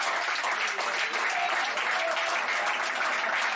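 Spectators clapping and cheering for a goal, with a few voices calling out over the applause.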